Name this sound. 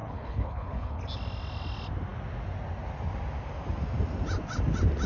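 jet airliner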